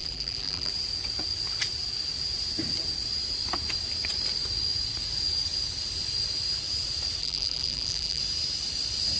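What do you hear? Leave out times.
Steady high-pitched insect drone, with a few sharp clicks and snaps as small round fruits are pulled from their stalks and peeled by hand.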